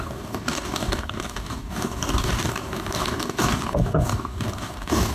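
Paper rustling and crinkling with scattered small clicks as hands handle a textbook, notebook and pens on a desk, with two soft knocks about three and a half seconds in.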